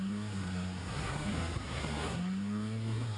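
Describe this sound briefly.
Snowmobile engine running under changing throttle while riding through snow, its pitch rising and falling.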